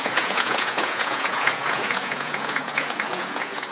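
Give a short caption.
Congregation applauding.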